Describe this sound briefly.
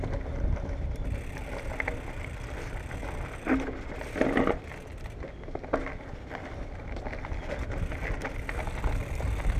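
Marin Bobcat Trail 5 hardtail mountain bike ridden over a dirt singletrack: a steady rolling rumble of tyres on dirt, with the bike rattling and a few sharp knocks.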